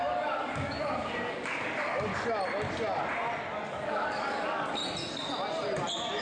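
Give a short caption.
Basketball game in a gymnasium: a ball being dribbled on a hardwood floor amid many voices of players, coaches and spectators calling and shouting, all echoing in the large hall.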